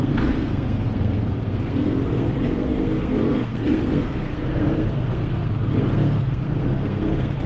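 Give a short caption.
Dirt bike engine running under load on a trail ride, the throttle worked in short bursts so the revs rise and fall.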